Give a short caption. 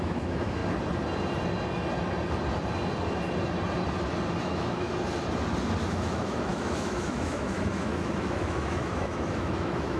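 Freight train of tank cars rolling past: a steady rumble of steel wheels on the rails, with wheels clicking over rail joints and faint high wheel squeal at times.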